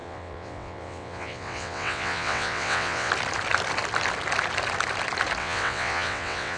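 Crowd applauding, a dense patter of handclaps that starts about one and a half seconds in and tapers off near the end.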